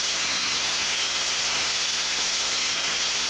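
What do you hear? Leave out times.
Kingtech K80E model jet turbine spooling up to high speed, holding a loud, steady whine over a rushing roar.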